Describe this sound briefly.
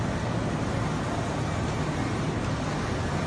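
Machinery running steadily: an even noise with a low hum underneath.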